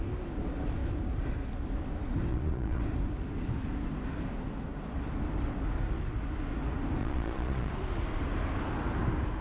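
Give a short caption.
Wind buffeting the microphone of a bicycle-mounted camera, over steady road noise from riding along a wet street.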